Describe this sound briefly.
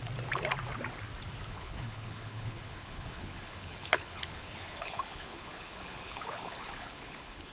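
Kayak paddle blades dipping and splashing in calm river water in uneven strokes, with small sharp splashes between them.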